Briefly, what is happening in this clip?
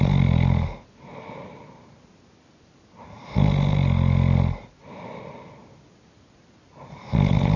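A person snoring in an even rhythm.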